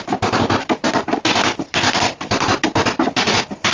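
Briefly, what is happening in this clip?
A wooden stick scraping and knocking against the inside of a plywood subwoofer box.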